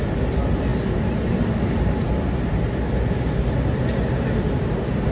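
Steady low rumble of a large crowd milling in a packed hall, an indistinct hubbub with no single voice standing out.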